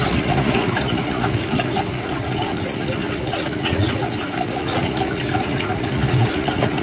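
A steady machine hum in the background, with faint small clicks and rustling as the metal hook-and-eye fasteners of a waist trainer are hooked shut by hand.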